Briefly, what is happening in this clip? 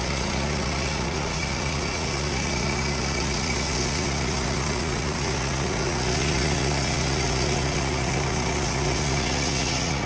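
Woodland Mills HM126 portable bandsaw mill running under load, its small gasoline engine running steadily as the band blade saws lengthwise through a pine log.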